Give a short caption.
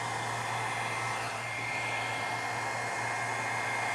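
Handheld hair dryer running steadily, blowing wet acrylic pour paint across the canvas in a Dutch pour; a rush of air with a steady high whine.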